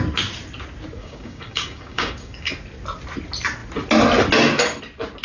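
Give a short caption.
Metal spoons and chopsticks clinking and scraping against bowls and a frying pan during a meal.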